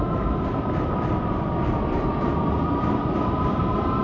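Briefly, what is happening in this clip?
An industrial drone from the concert PA: a broad low rumble under two steady high tones that waver slowly in pitch together, with a faint regular pulse, swelling slightly louder.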